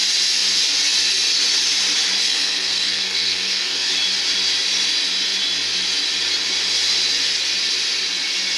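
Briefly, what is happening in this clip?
Crude oil tank cars of a freight train rolling past: a steady hiss of steel wheels on the rails with a low hum underneath, swelling a little now and then, with no distinct rail-joint clicks.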